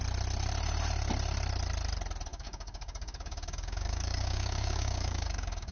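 Mahindra 575 DI tractor's four-cylinder diesel engine running hard under heavy load as it strains to pull a fully loaded trolley out of sand, so hard that the front wheels lift. The loud engine sound starts abruptly, goes into a rapid even throbbing for a second or so about halfway through, then runs loud again before easing off near the end.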